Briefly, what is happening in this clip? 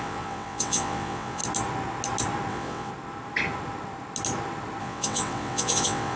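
Computer mouse clicking.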